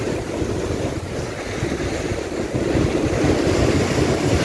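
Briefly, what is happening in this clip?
Sea surf washing against shoreline rocks, with wind buffeting the microphone.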